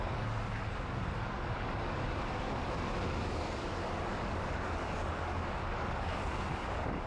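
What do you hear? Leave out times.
Steady rumble of road traffic crossing the bridge deck overhead, a constant noise with a low hum.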